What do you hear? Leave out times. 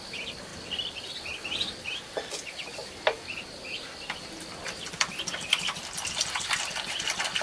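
Newly hatched ducklings peeping in many short, high chirps.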